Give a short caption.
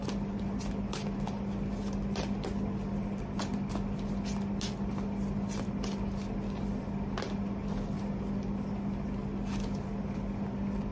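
A deck of tarot cards being shuffled by hand, with scattered, irregular clicks and snaps of the cards. A steady low hum runs underneath.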